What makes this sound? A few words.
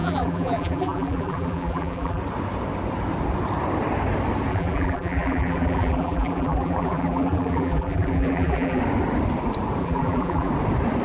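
vehicle engine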